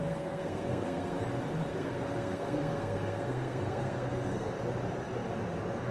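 Hardinge Quest GT27 CNC gang lathe running under power, a steady mechanical hum with a faint whine that fades out about two and a half seconds in.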